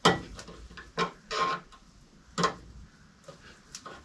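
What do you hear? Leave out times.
Scattered light metallic taps and clinks as a steel rod and fingers work a chilled interference-fit seal ring into the heated axle housing bore of a New Holland L783 skid steer.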